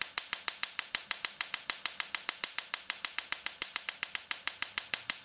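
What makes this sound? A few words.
Tesla coil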